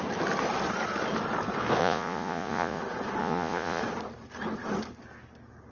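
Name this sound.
RC truck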